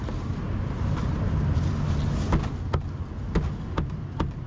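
Cleaver chopping through a grilled duck onto a chopping board: a run of sharp knocks in the second half, about two or three a second. A steady rumble of street traffic lies underneath and swells in the first half.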